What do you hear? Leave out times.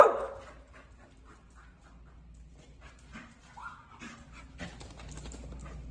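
Australian Cattle Dog barking.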